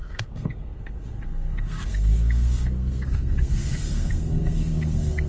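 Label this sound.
car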